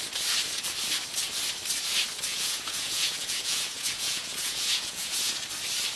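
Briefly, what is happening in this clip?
Hands dragging a ball of damp bread dough across a floured tile countertop in quick repeated strokes, a dry rubbing and scuffing. The friction against the tile tightens the dough round's bottom seam as it is shaped into a loaf.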